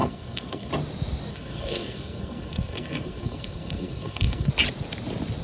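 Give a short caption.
Painter's tape being pulled off the roll and torn, in a few short rips, with faint scattered handling taps in between.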